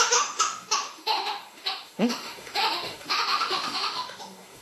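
Toddler laughing hard: a run of short laughs about twice a second, then longer peals of laughter from about two and a half seconds in.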